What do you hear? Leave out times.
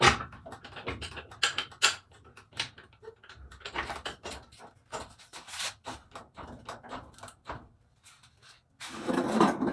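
Scattered clicks and clanks from a steel floor jack and its long handle being set under the truck and worked on a concrete floor.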